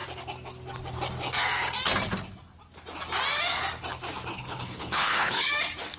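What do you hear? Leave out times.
Chickens clucking and squawking, mixed with rustling and handling noise from a phone being carried quickly.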